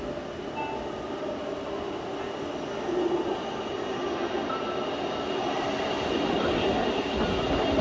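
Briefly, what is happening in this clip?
Taipei Metro Bannan line train arriving at an underground station.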